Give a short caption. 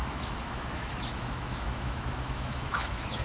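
Light jingling and clicking from a dog's collar and tags as it jumps and lands, over a steady low rumble, with a few short high chirps.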